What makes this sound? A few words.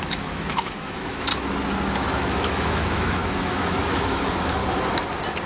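cutlery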